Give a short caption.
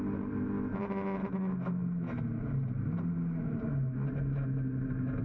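Mk1 Toyota MR2 race car's mid-mounted four-cylinder engine under hard acceleration, heard from inside the stripped cabin.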